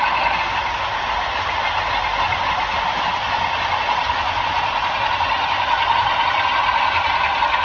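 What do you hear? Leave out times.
Model OO-gauge train, a blue Class 47 diesel hauling a rake of coaches, running along the layout track with a steady mechanical running noise.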